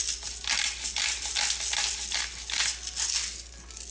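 Hand-twisted pepper grinder grinding peppercorns: a quick run of short gritty crunching turns, then one sharp knock near the end.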